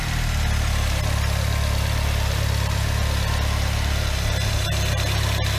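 Chevrolet Celta's four-cylinder engine idling steadily, its freshly rebuilt alternator charging at 14.5 volts with no bearing noise. The low engine note firms up about half a second in.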